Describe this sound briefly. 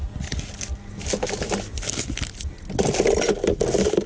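Hands rummaging through a zippered fabric bag: cloth rustling and items scraping and shifting, in a dense run of small irregular knocks.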